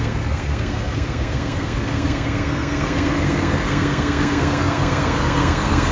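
Honda Fit's four-cylinder engine running smoothly as the car rolls slowly up a concrete driveway, growing gradually louder as it approaches; the earlier misfire has been cured by a new coil pack and spark plug.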